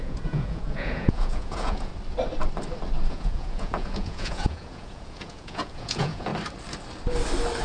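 Plastic cable ties being threaded through holes in plywood and pulled tight with pliers: scattered clicks, scrapes and handling noise, with a couple of sharp knocks, one about a second in and another about four and a half seconds in.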